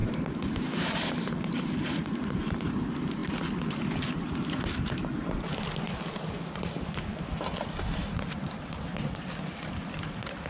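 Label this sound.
campfire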